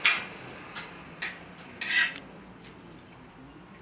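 Metal skimmer scraping against the inside of a large plov kazan while turning and scooping the rice: about five short scrapes, the longest a little after two seconds in.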